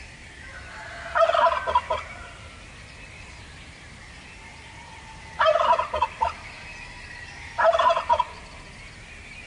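A turkey gobbling three times, each gobble a short, rapid rattle. The first comes about a second in, and the other two come close together near the end. Faint birdsong runs steadily behind them.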